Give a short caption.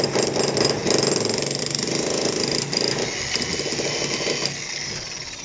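Dongcheng electric demolition hammer with a chisel bit, pounding in rapid blows as it breaks up a hard concrete floor slab.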